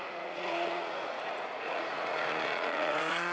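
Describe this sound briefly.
Racing car engines revving hard up the hill, their pitch climbing and dropping sharply again and again at each gear change, as one car after another passes: a single-seater formula car, a Lotus Exige and a BMW E30 touring car.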